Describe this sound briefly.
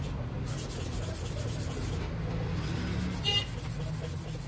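A steady low rumble in the background.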